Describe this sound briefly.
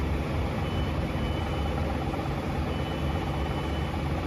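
Double-turret slant-bed CNC turning-milling lathe running: a steady machine hum with a faint high tone pulsing on and off, as the tool turret slides toward the workpiece.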